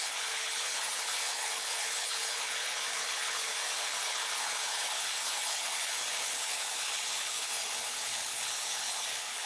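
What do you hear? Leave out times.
Angle grinder's wheel grinding the edge of a steel machete blade forged from a leaf spring: a steady motor whine over the rasp of the wheel on the steel.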